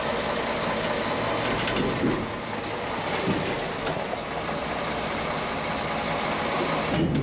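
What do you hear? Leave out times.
Semi truck's diesel engine idling steadily.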